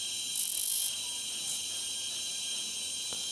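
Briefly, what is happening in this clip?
Replacement brushless motor on an iFlight ProTek35HD quad spinning slowly in a motor test with a steady high-pitched whine. Short scratchy bursts.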